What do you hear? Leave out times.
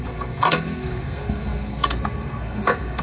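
Scattered sharp clicks and light knocks of handling, about seven at uneven intervals.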